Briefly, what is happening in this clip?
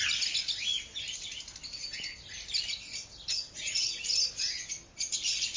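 A dense, continuous chorus of many small cage birds chirping, with now and then a call sliding down in pitch.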